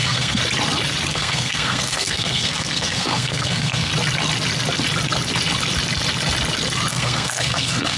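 Water trickling steadily, with faint scattered clicks and crackles over it.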